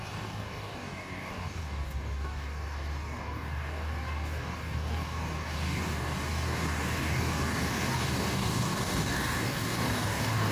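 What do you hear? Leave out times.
Iveco side-loader garbage truck driving past.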